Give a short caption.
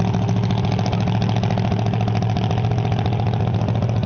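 Fox-body Mustang drag car's engine revving up into a long, loud burnout with the rear tyres spinning.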